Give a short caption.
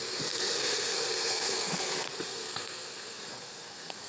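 An insect buzzing over a steady hiss, with scattered sharp clicks.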